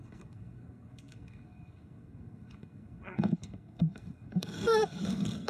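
Clicks and knocks of a plastic CD case being handled, beginning about three seconds in after a quiet stretch.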